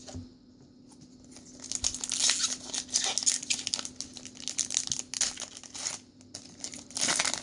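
A foil Pokémon booster pack wrapper being torn open and crinkled by hand. There are a few light clicks first, then a long stretch of crackling from about one and a half seconds in, and a last strong burst near the end.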